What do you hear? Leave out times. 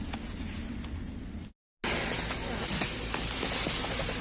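Footsteps crunching on snow-covered ice, with a steady hiss and a few sharp clicks.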